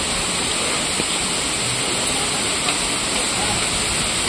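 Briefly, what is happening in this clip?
The steady, even rush of the Pradhanpat waterfall's falling water.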